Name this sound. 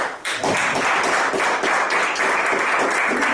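applause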